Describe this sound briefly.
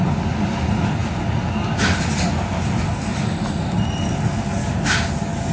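Tyne and Wear Metro train heard from inside the carriage: a steady rumble of running gear and wheels on rail that slowly dies down as the train brakes into a station.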